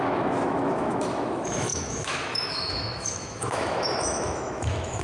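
Badminton rally on a hardwood gym floor: sharp racket hits on the shuttlecock and footsteps, with many short high sneaker squeaks. A loud rush of noise at the very start fades slowly.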